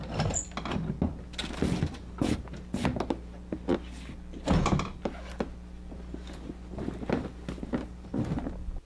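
Handling noise of a person coming in through a wooden door and taking off a leather jacket: irregular clicks, knocks and rustling, with one loud thump about four and a half seconds in.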